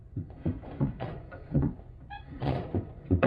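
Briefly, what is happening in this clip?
Wire pet cage rattling and knocking as it is handled and a tufted capuchin climbs on it: irregular knocks.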